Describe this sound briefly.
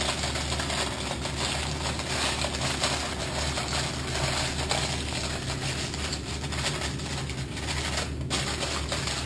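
Aluminium foil being folded and crimped shut by hand, a soft irregular crinkling, over a steady low hum.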